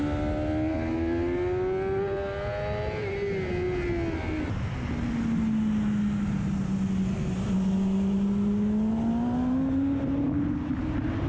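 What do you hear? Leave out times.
BMW S 1000 RR superbike's 999 cc inline-four engine running at speed.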